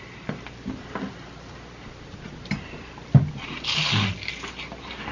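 Close-miked eating sounds: quiet wet mouth and chewing noises with a few small clicks, then a sharp click and a crunchy bite into a piece of crispy fried food a little before three and a half seconds in.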